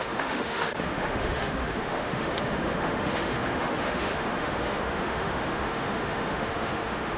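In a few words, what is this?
surf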